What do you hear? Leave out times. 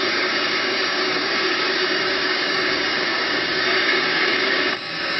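Web SDR radio receiver tuned in the 2-metre amateur band near 144.8 MHz, giving out steady static hiss with no signal heard. The hiss drops out briefly a few times.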